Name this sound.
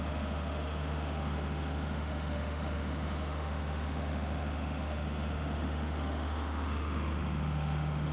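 diesel generator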